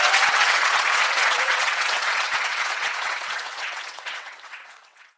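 Audience applauding, the clapping slowly dying away and then cutting off suddenly near the end.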